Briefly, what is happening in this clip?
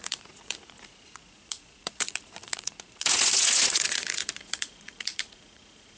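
Clear plastic bags holding plastic model-kit sprues crinkling as they are handled and turned over.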